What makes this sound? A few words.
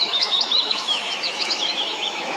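songbird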